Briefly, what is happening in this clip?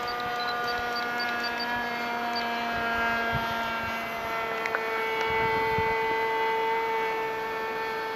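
Magnum XL 25 two-stroke glow engine and propeller of an RC model plane in flight, a steady high buzz whose pitch wavers a little as the plane flies about.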